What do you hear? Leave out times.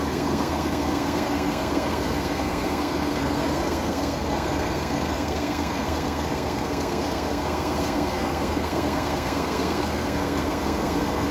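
A tractor's diesel engine running steadily.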